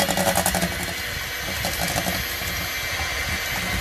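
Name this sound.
hand mixer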